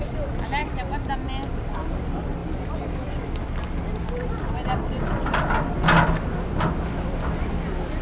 Vernazza, marina - ferry passengers
ferry arrives at the marina in Vernazza. The platform is lowered and passengers are leaving the boat.